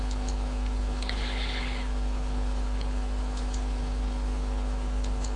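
Steady low electrical hum with a few faint, scattered computer clicks as the presentation is moved to the next slide.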